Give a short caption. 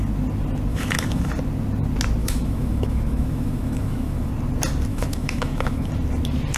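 Plastic zip bag crinkling and being tapped in short, scattered bursts and clicks, over a faint steady low hum.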